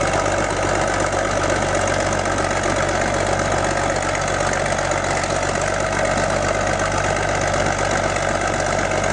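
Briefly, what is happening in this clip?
Caterpillar D8 crawler bulldozer's diesel engine running steadily as the dozer pushes trees and brush.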